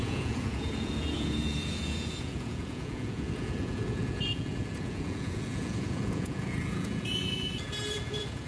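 Stopped city road traffic with a steady rumble of engines and several vehicle horns honking: short high toots about a second in and again around seven to eight seconds, then one louder horn blast near the end.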